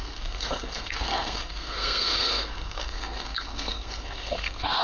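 Close-miked eating sounds: a person chewing and biting into a pan-fried stuffed flatbread, with soft rustles from handling it in plastic-gloved hands. A louder bite comes near the end.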